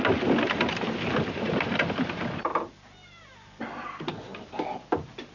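Horse and cart arriving, with hooves and wheels clattering for about three seconds. After a brief hush with a faint falling squeak, scattered knocks and steps follow.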